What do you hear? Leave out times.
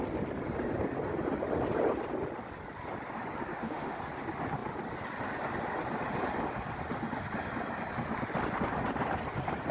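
A freight train's wagons passing close by at speed.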